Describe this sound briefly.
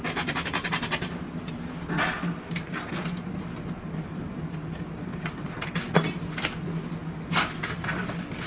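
A bare hacksaw blade, held in the hand, sawing through a white PPR plastic pipe fitting: rapid back-and-forth rasping strokes in several spells with short pauses.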